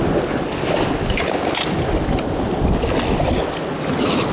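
Sea washing against shore rocks with wind buffeting the microphone, and a couple of sharp clicks about one and a half seconds in.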